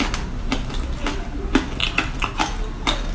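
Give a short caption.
Close-miked eating of coloured ice domes: irregular sharp crunches and cracks as the pieces are bitten and chewed.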